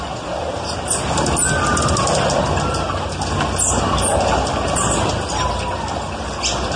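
Small songbirds giving short, very high-pitched chips, about half a dozen spread out, over softer, lower calls from other birds in the background.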